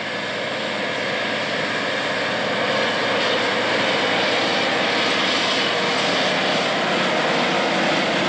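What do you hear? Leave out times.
Case IH Quadtrac 580 tracked tractor's 12.9-litre FPT diesel running steadily under load as it pulls a vertical tillage tool across the field at about 8 mph.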